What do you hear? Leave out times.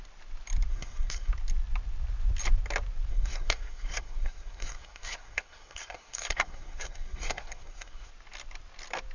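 Socket ratchet clicking in short, irregular strokes, with metal clinks of socket and extension, while the mounting bolt of a new EVAP purge valve solenoid is tightened.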